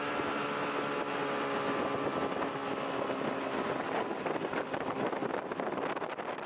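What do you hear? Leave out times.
Jet boat engine running under way at a steady speed over rushing water and wind, its note shifting in pitch a couple of times.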